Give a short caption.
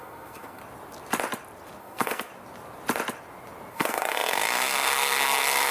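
1945 Rocket Victor 7.37 cc spark-ignition model engine swinging a 13x6 wooden propeller.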